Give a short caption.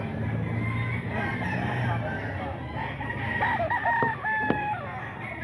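Several gamecock roosters crowing, their long calls overlapping at different pitches, with some clucking.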